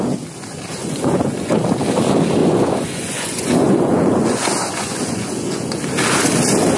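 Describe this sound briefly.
Wind rushing over the microphone of a moving skier's camera, with skis scraping over packed snow on a downhill run. The rushing swells and dips several times.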